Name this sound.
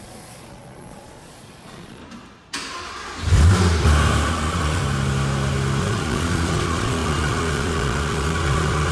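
car engine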